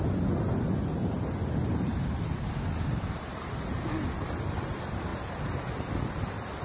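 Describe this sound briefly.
Water rushing over rock ledges and cascades at the lip of a waterfall, a steady noise with heavy low rumble and wind buffeting the microphone.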